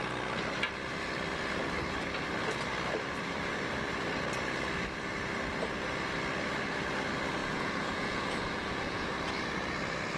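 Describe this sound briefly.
Heavy construction machinery, such as an excavator working on track laying, running steadily.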